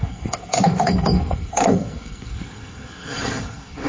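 A few sharp clicks and knocks as a stopped Homelite XL chainsaw is handled and shifted where it rests, clustered in the first two seconds, followed by a soft hiss near the end.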